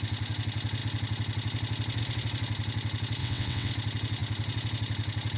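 Idling engine of a handlebar-steered farm vehicle, running steadily with a fast, even pulse.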